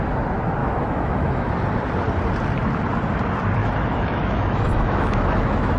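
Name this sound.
traffic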